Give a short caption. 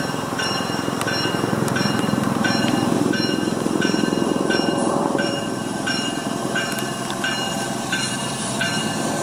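Dauphin-type helicopter passing close overhead.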